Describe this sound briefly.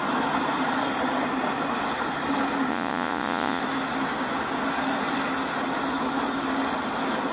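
Model freight trains running on the layout: a steady mechanical rumble and hum that holds level throughout.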